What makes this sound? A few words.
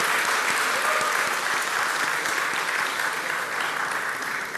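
applause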